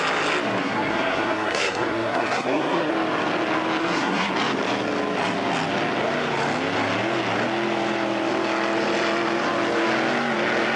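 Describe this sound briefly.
Racing powerboat engine running hard at speed, a loud steady drone whose pitch wavers up and down.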